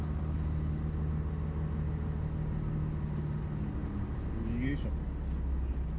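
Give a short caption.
Tractor unit's diesel engine running steadily, heard from inside the cab while the truck creeps along.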